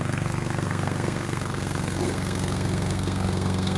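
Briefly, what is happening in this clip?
Vigorun VTC55090 remote-control tracked mower's engine running steadily at an even pitch while the machine drives over and cuts long grass.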